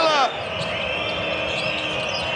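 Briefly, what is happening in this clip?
Basketball arena sound.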